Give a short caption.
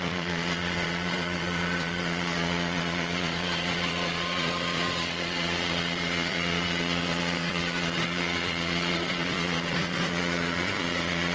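Snowmobile engine running steadily under load while towing sleds on a rope.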